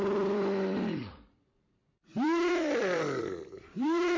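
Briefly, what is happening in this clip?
A man's voice screaming loudly.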